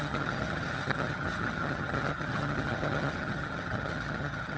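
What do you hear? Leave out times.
Kawasaki ER-6f motorcycle's parallel-twin engine running at a steady cruise, mixed with wind rushing over the microphone, with a steady high whine over a low rumble.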